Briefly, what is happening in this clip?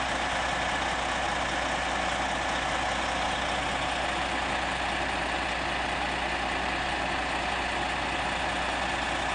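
Scania fire engine's diesel engine idling steadily.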